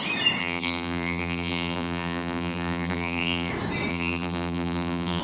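Small birds chirping in short calls over steady outdoor background noise.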